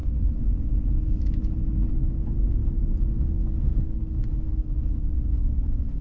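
2011 Chevrolet Silverado 1500's 5.3 L V8 pickup driving slowly, heard from inside the cab: a steady low engine and road rumble with a faint, even hum.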